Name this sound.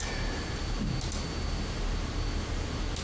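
computer mouse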